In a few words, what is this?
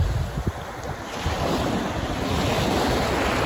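ocean waves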